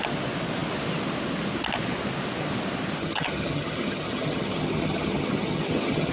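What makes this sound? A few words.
river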